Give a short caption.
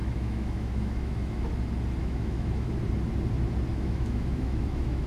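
Steady low rumble inside the cabin of a Boeing 777-300ER on the ground.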